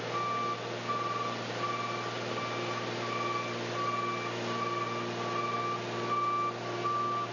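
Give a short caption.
Boat travel lift backing up.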